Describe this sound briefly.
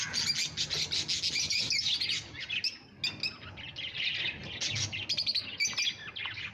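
Several caged rosy-faced lovebirds chirping and chattering: rapid, overlapping high-pitched chirps that run almost without a break.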